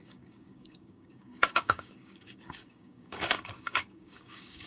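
A spoon clicking and scraping in a plastic cottage cheese cup, in two quick runs of light clicks. A short soft rustle follows near the end.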